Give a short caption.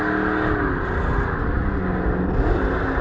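Car engine revving hard while the car spins donuts, its tyres screeching against the asphalt. The engine pitch dips and climbs again several times as the throttle is worked.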